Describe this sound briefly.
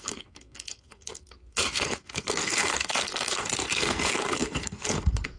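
Foil wrapper of a Metal Universe hockey card pack being torn open and crinkled in handfuls of crackling.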